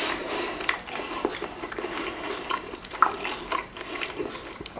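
A person chewing a piece of sausage in sauce with the mouth closed: quiet, wet mouth sounds with small irregular clicks.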